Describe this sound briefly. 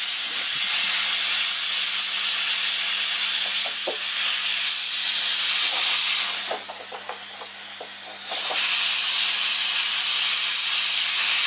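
Steady hiss of hot air blowing from a GEP-2 hot-air plastic welding gun, with a low steady hum underneath.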